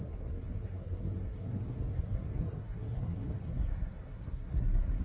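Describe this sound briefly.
2017 Audi Q7 3.0T being driven: steady low road and tyre rumble.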